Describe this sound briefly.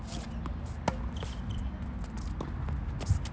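Tennis rally on a hard court.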